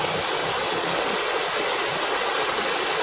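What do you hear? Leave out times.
Rushing floodwater of a river in spate.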